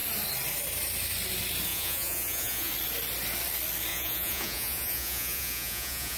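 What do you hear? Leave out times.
Small electric model airplane's motor and propeller whirring in a gymnasium, swelling and fading several times as it flies past and away.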